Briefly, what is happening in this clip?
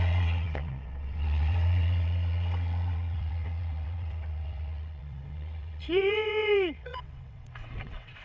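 Jeep engine working at low speed on a rutted dirt trail, its pitch dipping and recovering as the revs change.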